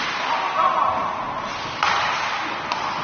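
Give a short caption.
Ice hockey play in an echoing rink: three sharp cracks of stick and puck.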